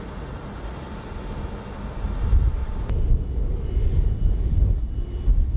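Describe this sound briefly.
Outdoor shipboard ambience, with wind buffeting the microphone in gusts of low rumble under a steady background hum and indistinct voices.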